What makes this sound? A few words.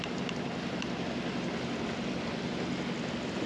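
fishing reel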